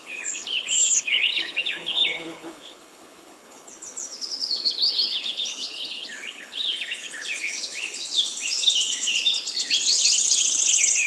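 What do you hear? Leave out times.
Birds chirping and singing in quick, trilling phrases, with a high, thin buzz like insects, in several bursts separated by short lulls.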